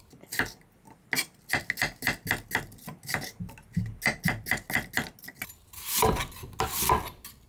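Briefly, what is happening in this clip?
Kitchen knife chopping an unpeeled apple into bite-sized pieces on a cutting board.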